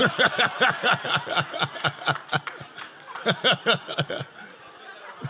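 Laughter after a stand-up punchline: quick, rhythmic ha-ha pulses, several a second, for about four seconds, then dying away.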